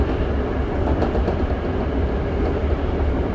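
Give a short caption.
Interior running noise of a Toei 5300-series subway car with Mitsubishi GTO-VVVF traction equipment: a steady rumble of wheels on rail with a few sharp rail-joint clicks.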